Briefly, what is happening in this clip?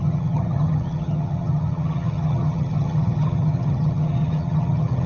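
Wheel loader's diesel engine running steadily as it pushes soil and broken asphalt, growing slowly louder as the machine comes closer.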